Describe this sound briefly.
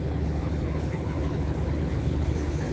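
Steady low engine rumble of heavy traffic and motors, holding an even level throughout.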